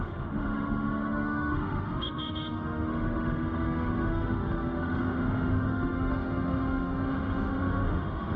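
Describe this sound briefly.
Sport motorcycle's engine running at a steady cruising speed.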